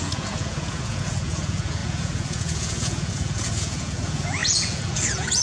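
Two short, high-pitched rising squeals from a macaque, about four and a half and five and a half seconds in, over a steady low rumble.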